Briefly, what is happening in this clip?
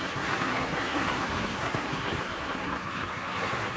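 Yamaha R15's single-cylinder engine accelerating hard up through the gears, revs climbing, with a steady rush of wind noise as the speed builds.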